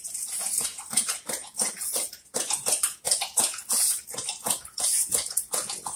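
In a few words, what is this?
dog drinking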